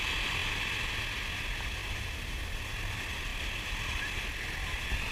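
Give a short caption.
Small waves washing steadily onto a sand beach, with wind rumbling on the microphone.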